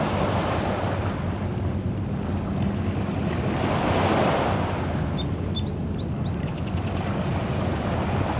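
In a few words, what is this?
waves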